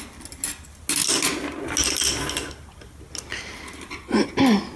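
Double-pointed knitting needles clicking and clinking against each other as the knitted piece on them is picked up and handled, with a longer stretch of clattering and rustling about a second in.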